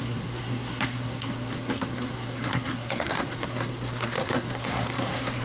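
Fingers and a small metal tool picking and scraping at the sealed top of a cardboard box, making irregular light clicks and scratches like tapping on a keyboard.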